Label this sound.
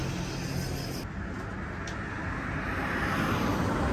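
road traffic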